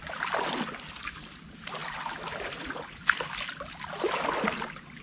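Rustling and crunching through dry leaves and bamboo undergrowth in uneven bursts, with one sharp snap a little over three seconds in.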